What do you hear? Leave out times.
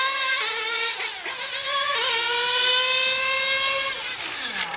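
Nitro engine of a Kyosho Inferno GT3 RC car running at high revs on track. Its pitch climbs in long rising sweeps under throttle and drops sharply several times as the car slows and passes.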